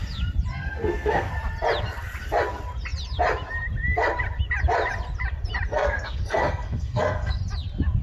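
An animal calling over and over: about nine short, sharp calls in quick succession, then they stop. A steady low rumble runs underneath.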